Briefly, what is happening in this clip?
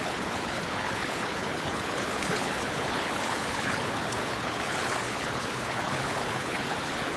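A fast-flowing river rushing and rippling past: a steady, even wash of water noise.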